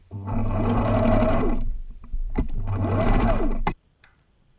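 Husqvarna Zig-Zag 1010 sewing machine stitching in two short runs of about a second and a half each, with a brief pause between them. It stops abruptly with a click near the end.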